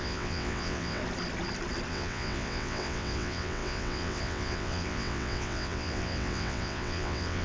Golden State Hwy, Castaic, CA, USA - Late Afternoon Ambience
Late afternoon near a creek at a relatively remote small park in the Los Padres National Forest called Frenchman's Flat. Lots of crickets and birds and a few people enjoying the afternoon warmth.
California, United States of America, 28 April 2020